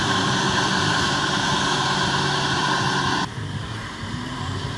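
Jet ski engine running at high throttle to pump water up to a flyboard, with a loud rushing hiss over a steady low engine note; about three and a half seconds in the throttle is cut and it drops to a quieter running note as the rider comes down.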